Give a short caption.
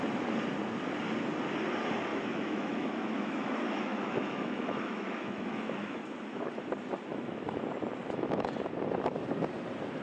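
Boeing 777-300ER's GE90 jet engines running at taxi power: a steady rushing hiss with a faint whine.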